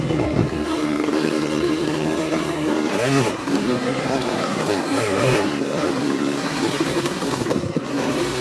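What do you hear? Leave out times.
Four-wheeler (ATV) engine running under load across rough ground, its pitch repeatedly rising and falling as the throttle is worked, with a few brief knocks along the way.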